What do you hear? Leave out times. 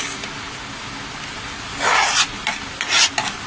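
A spoon stirring and scraping a thick, boiling mango and cornflour glaze around a non-stick pan. It comes in two bouts of strokes, with sharp clicks of the spoon against the pan.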